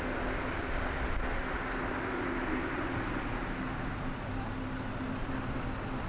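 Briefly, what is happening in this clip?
Road vehicles running and passing.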